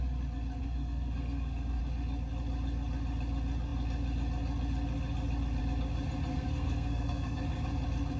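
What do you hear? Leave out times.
Chevy 350 small-block V8 idling steadily.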